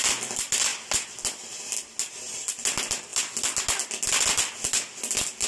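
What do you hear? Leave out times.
Ground fountain firework hissing.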